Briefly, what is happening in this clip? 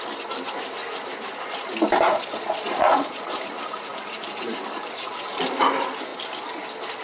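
Tap water running into a stainless steel sink while plant roots are scrubbed under the stream with a stiff plastic brush, with rapid scratchy brushing strokes.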